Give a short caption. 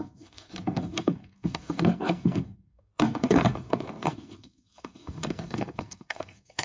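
Irregular knocks, taps and rustles of gloved hands handling a plastic hair dryer and its cardboard box. The dryer is not running.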